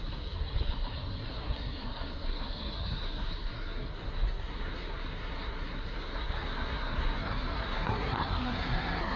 Walking in the Street, Traffic Sound